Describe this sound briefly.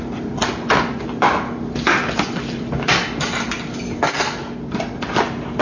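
Empty black plastic meal-prep containers being set down and slid into place on a granite countertop.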